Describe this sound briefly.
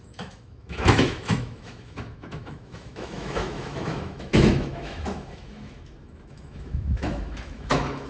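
Door-handling sounds: a string of irregular clunks and knocks from a door and its latch.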